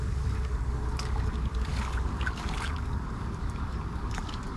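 Wet cast-net line being hauled in and coiled by hand while standing in water: small splashes and dripping ticks scattered through, over a steady low rumble.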